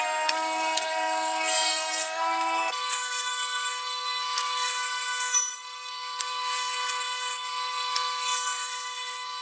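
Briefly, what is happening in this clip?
Table saw running with a steady whine while cutting short pine blocks.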